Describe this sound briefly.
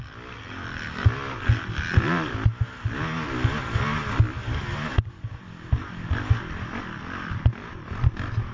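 Dirt bike engine heard from the bike itself while it is ridden hard, revving up and dropping back with throttle and gear changes, the pitch sweeping up and down several times. Frequent knocks and rattles come through as the bike rides over bumps.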